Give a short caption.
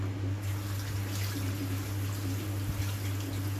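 Kitchen tap running into a stainless steel sink while hands rinse blanched black fungus in a bowl under the cold stream. A steady low hum sits underneath.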